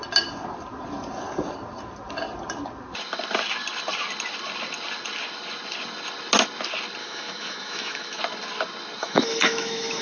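Spatula working thick oatmeal cookie dough in a glass mixing bowl: faint scraping with scattered clinks and knocks against the glass, the sharpest about two-thirds of the way through and a few more near the end.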